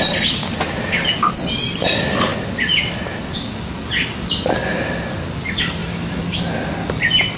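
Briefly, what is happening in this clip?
Wild birds chirping, with many short sweeping calls throughout.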